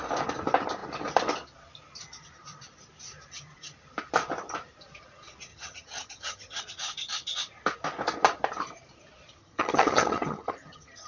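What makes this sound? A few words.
knife scraping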